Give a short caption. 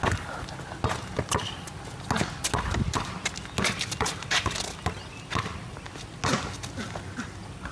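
Basketball dribbled on an outdoor concrete court.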